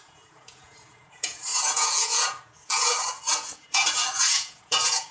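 Drained boiled rice being handled in a plastic colander: four short scraping, rustling noises about a second apart.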